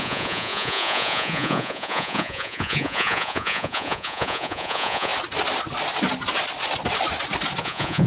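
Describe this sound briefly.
A wooden straightedge scraping and rasping over wet sand-cement plaster in quick, irregular strokes.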